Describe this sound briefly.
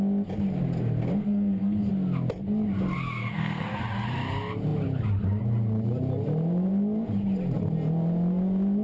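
Rally car engine heard from inside the cockpit, revving hard and repeatedly rising and falling in pitch with gear changes and lifts between corners.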